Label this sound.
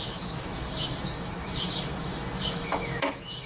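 vacuum chamber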